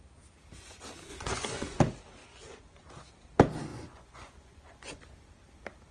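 Cardboard headphone retail box handled by hand: a stretch of rustling and scraping, then two sharp knocks about a second and a half apart, followed by a few lighter taps.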